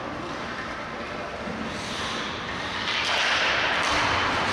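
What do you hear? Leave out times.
Ice hockey game noise in a rink.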